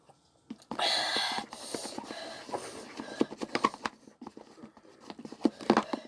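A loud, breathy sniff about a second in, with shorter breaths near the start, over a run of small clicks and taps from a paper cup of spicy fire noodles being handled close to the microphone.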